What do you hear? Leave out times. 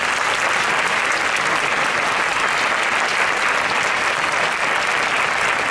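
Audience applauding.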